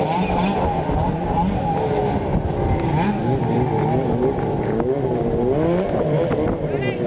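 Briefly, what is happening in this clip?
Snowmobile engines running on the ice, their pitch rising and falling as they rev.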